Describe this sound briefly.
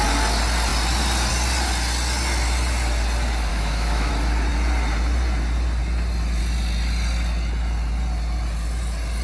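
Heavy diesel earthmoving machinery running under work, with a faint repeating beep in the first part.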